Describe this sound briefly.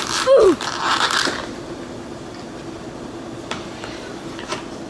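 Thin plastic lid being pried and peeled off a small sauce cup.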